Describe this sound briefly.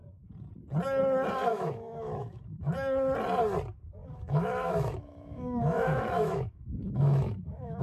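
Two male lions roaring together: several long, drawn-out roars.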